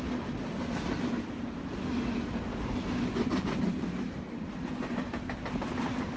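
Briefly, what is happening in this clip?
Freight train of covered hopper cars rolling past at close range: a steady rolling rumble with the clickety-clack of steel wheels over rail joints.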